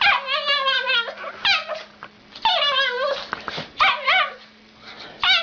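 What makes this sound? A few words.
dog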